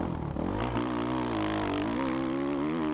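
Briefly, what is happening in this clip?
Motocross dirt bike engine under hard throttle, its revs climbing and dropping over and over as the rider accelerates out of turns and shifts, heard from a helmet-mounted camera.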